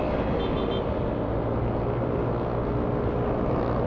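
Stock Yamaha Aerox scooter running steadily at road speed, a low engine hum mixed with wind and road noise.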